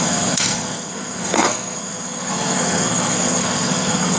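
Two crisp snaps about a second apart as yardlong beans (sitaw) are broken and trimmed by hand, over a steady hiss.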